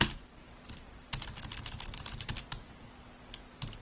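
Typing on a computer keyboard: one sharp keystroke at the start, a quick run of keystrokes about a second in, and a few scattered keystrokes near the end.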